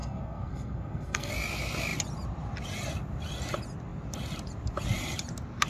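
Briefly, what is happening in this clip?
Traxxas TRX-4 Defender RC crawler's electric motor and geared drivetrain whining in about six short throttle bursts as it crawls over rough clay rubble, with a few sharp clicks in between.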